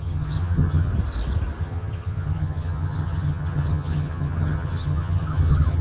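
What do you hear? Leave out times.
Outdoor trackside ambience that begins after a brief silence: birds chirping and calling repeatedly, a steady high-pitched thin tone, and an uneven low rumble.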